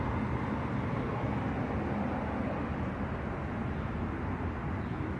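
Steady outdoor background noise: a low, even rumble with no distinct events, typical of street ambience.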